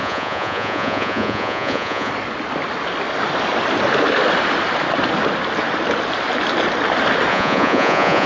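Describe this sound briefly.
Sea waves washing, a steady rush of water that swells louder every so often.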